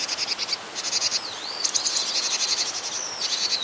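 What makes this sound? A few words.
tit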